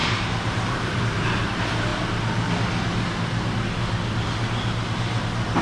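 Steady low mechanical hum under a constant hiss, with a short scraping noise near the end.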